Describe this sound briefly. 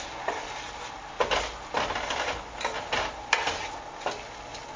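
Diced onions sizzling in melted butter in a nonstick skillet. A wooden spoon stirs them, scraping and knocking against the pan at irregular moments.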